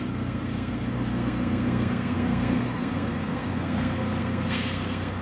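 Tractor diesel engine running steadily at an even speed, with a short hiss about four and a half seconds in.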